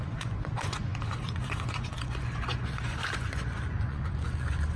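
A small cardboard motor box opened by hand and a bubble-wrapped brushless motor drawn out: scattered clicks, crinkles and rustles, the sharpest about a second in, over a steady low rumble.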